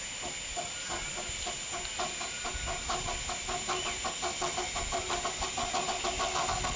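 Miniature 7¼-inch gauge steam locomotive working a train, its exhaust chuffing in quick regular beats, several a second. The chuffs grow louder as it approaches.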